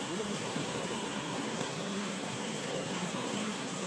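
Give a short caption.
Small mountain stream cascading over rocks, a loud steady rush of water whose tone changes abruptly several times as the shots change.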